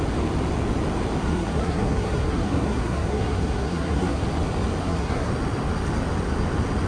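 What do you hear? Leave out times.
Airbus A330 flight-deck noise on approach: a steady rush of airflow and engines, strongest in the deep low end.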